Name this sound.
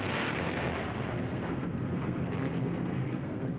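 explosion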